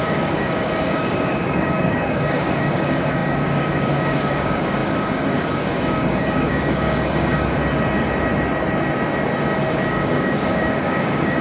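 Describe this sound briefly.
Jet engines of an Airbus A320-family airliner running steadily as it moves slowly along the runway before takeoff: an even rumble with a steady whine on top.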